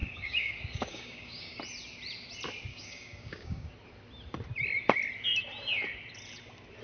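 A bird singing a run of quick, repeated arched whistled notes, pausing about three and a half seconds in and then starting again. Under it come footsteps clicking and scuffing on loose stones and gravel.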